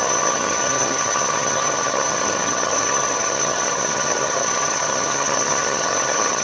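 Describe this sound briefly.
A Hafco HM 54GV milling machine running.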